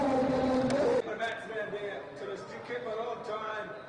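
People talking, a man's voice among them. The sound drops sharply about a second in, and quieter talk follows.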